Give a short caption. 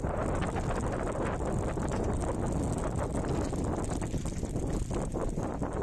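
Wind buffeting the microphone on a fast mountain-bike descent, with a constant clatter of the bike and its tyres jolting over loose, stony dirt.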